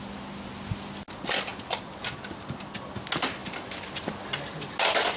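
Shoes scuffing and tapping on paving slabs as two boys grapple: a handful of short, sharp scuffs, with the loudest cluster about five seconds in.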